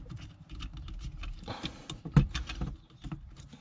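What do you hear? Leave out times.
Irregular small clicks, taps and rustles of hands working an electrical outlet and its plastic box, including a screwdriver turning the outlet's terminal screws while wires are pushed into place.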